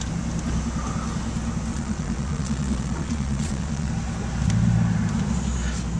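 Car engine running slowly in traffic, a steady low hum heard from inside the cabin, swelling a little about four and a half seconds in.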